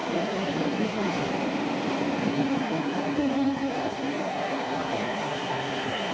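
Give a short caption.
Steam locomotive 60163 Tornado, an LNER Peppercorn A1 Pacific, running through the station at speed: a loud noisy rush.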